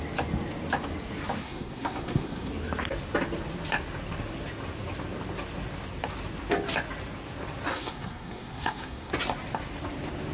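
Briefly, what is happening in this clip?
Kitchen knife slicing cucumber on a thick wooden chopping block.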